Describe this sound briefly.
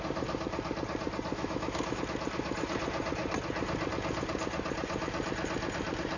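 Kubota KNDR90 single-cylinder diesel engine running steadily at idle with an even chugging beat.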